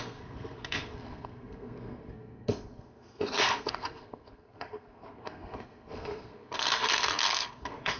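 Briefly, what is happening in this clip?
Small plastic LEGO pieces clicking and clattering as they are picked from a loose pile and snapped onto a build, in irregular short bursts.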